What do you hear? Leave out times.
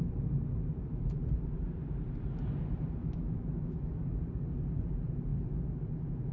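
A car driving along a town road, heard from inside the car: a steady low rumble of engine and tyre noise.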